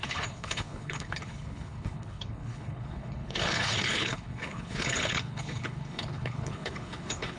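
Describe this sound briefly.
Floor jack being rolled over concrete and worked under a car. Scraping and rolling sounds come first.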